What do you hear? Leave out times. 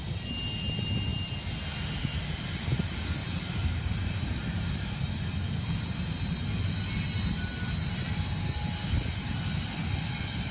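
Double-stack intermodal freight train rolling past, a steady low rumble, with faint thin high wheel squeals now and then.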